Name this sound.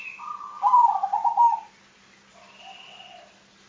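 zebra dove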